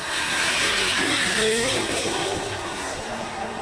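A motor vehicle accelerating past: its engine pitch climbs over the first second or so and then holds steady, and the noise swells to its loudest about a second in before easing off. Two brief clicks come near the end.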